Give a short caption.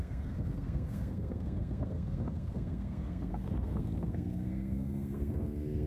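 Harley-Davidson touring motorcycle's V-twin engine idling with a steady, lumpy low rumble.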